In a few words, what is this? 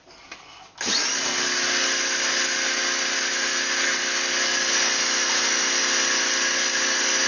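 pressure washer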